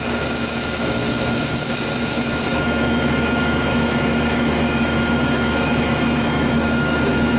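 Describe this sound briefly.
TIG welder and its cooler running with a steady hum while an AC TIG arc welds aluminium, hissing over the hum.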